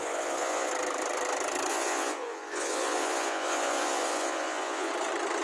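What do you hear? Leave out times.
Mahindra 275 DI tractor's three-cylinder diesel engine running steadily as it pulls a trolley loaded with soil.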